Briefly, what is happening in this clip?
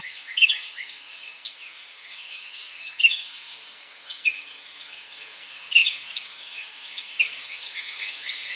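Great argus pheasant calling.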